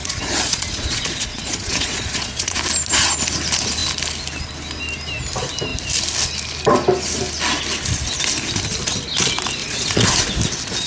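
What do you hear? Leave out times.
Pigs moving about and rooting on open ground: scattered rustles, clicks and hoof steps.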